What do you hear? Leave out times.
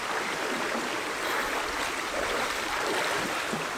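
A swimmer's strokes splashing through a cold plunge pool, over a steady rush of running water.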